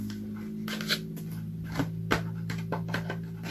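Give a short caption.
Plastic DVD box set being handled: scattered faint clicks and rustles as the case and disc trays are turned over.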